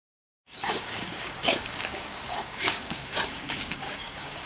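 Two Neapolitan mastiffs play-fighting, starting just under a second in. Their short, sharp noises come irregularly, every half second to a second.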